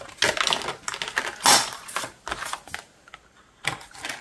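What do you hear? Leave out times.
Handling of a ring-bound budget binder: the faux-leather cover opened and laminated cards on its metal rings flipped, giving a series of plastic clicks and rustles.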